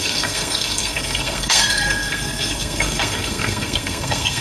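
Chopped green chilies sizzling in hot oil in a wok, stirred with a spatula. About two seconds in comes one sharp metal clank that rings briefly.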